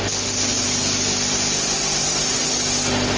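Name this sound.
spray gun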